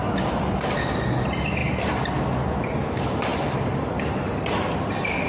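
Badminton rackets striking a cork-based feather shuttlecock during a rally: sharp pops about every second or so, with a few short squeaks of shoes on the court floor between hits.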